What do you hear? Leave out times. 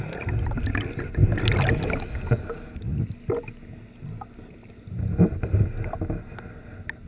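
Sound from an action camera lowered into the sea. It begins with handling and wind noise in the air.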